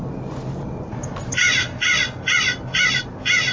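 A corvid cawing five times in quick succession, about two harsh caws a second, starting a little under one and a half seconds in over a faint steady hiss.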